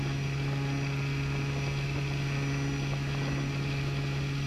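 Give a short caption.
Propeller aircraft engine running steadily in flight, heard close up from on board: a constant low drone with a buzzing stack of overtones.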